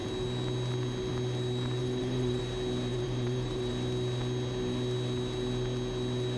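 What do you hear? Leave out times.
Twin piston engines and propellers of a Piper Aerostar 602P droning steadily in the climb after takeoff, with a slow pulsing in the hum.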